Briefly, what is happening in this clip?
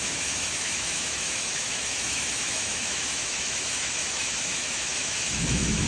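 Steady rain falling during a thunderstorm.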